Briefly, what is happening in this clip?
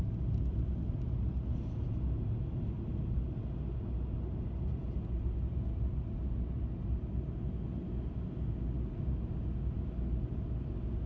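Car driving on a gravel road, heard from inside the cabin: a steady low rumble of the engine and the tyres on gravel.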